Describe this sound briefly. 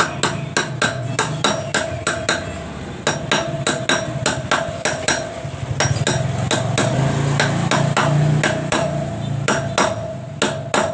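Claw hammer gently tapping a ball bearing into the steel hub of a tricycle sidecar's spoked wheel.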